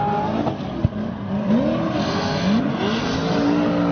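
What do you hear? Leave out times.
Drift cars' engines revving hard, the pitch climbing and falling again and again as the drivers work the throttle, over the screech of tyres sliding sideways.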